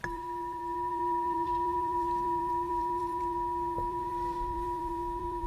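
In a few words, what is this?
singing bowl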